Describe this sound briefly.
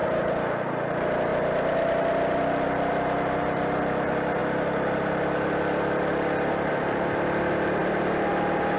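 Four-stroke motorized bicycle engine running while the bike is ridden.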